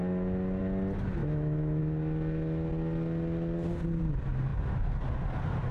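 Full-bolt-on Ford Focus ST's turbocharged four-cylinder engine pulling hard under acceleration, heard from inside the cabin. Its note drops at a gear shift about a second in, climbs slowly again, then falls to a lower, steadier drone near the end.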